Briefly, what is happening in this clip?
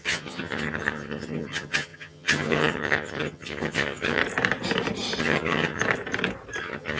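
Small plastic balls rolling and rattling around the enclosed track of a cat's circuit toy, with a steady run of clicks as they knock against the plastic.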